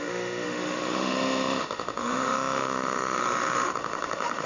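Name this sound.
dirt bike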